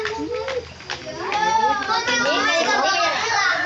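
Children's voices chattering indistinctly, softer than the talk around them, picking up about halfway through.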